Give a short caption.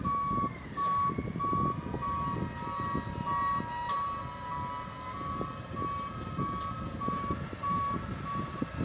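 DaDee Mantis front-loader garbage truck running.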